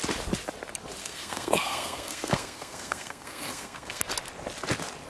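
Footsteps walking over the forest floor: an irregular run of crunches and rustles.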